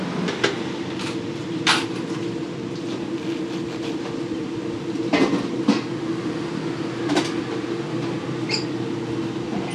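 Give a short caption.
Food-stall kitchen sounds: a steady hum of kitchen equipment under scattered sharp clacks and knocks of metal utensils.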